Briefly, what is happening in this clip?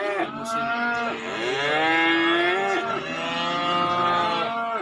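Several cattle mooing loudly, long drawn-out calls that overlap one after another.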